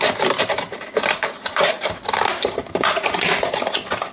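Small kraft cardboard box being opened and handled by hand: an irregular run of scrapes, rubs and light clicks as the tuck flap is pulled up and the cardboard slides against the fingers.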